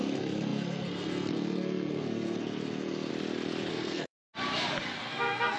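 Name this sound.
motorcycle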